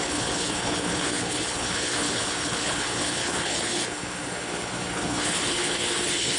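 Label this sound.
bench grinder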